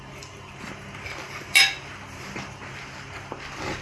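A metal fork clinks once, sharply, against a ceramic plate a little under two seconds in, with a few faint ticks of handling around it.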